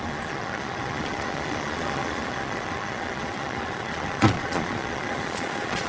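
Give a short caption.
Steady noise of a running motor vehicle or traffic.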